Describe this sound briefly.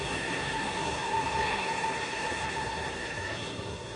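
CNC router spindle cutting sheet stock: a steady high whine with several overtones over a rush of noise.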